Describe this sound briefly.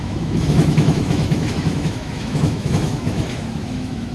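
Inside a moving Alexander Dennis Enviro 400 double-decker bus: the drivetrain runs with a steady drone that drops out and returns in long stretches. Road noise rises and falls as the bus pulls away and slows, with scattered knocks and rattles from the body.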